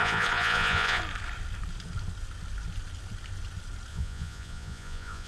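Sea spray from a lava-rock blowhole splashing down over the camera, a loud splashing hiss with many sharp drop hits that stops abruptly about one and a half seconds in. A steady low rumble of sea and wind follows.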